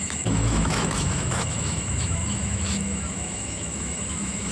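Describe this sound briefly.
Insects chirring steadily at a high, even pitch, with faint chewing and a few small clicks.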